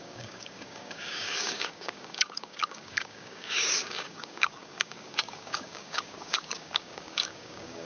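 Noisy eating at a whole roasted softshell turtle held in the hands: three long slurps, about a second in, about three and a half seconds in and near the end, with wet mouth clicks and chewing smacks between them.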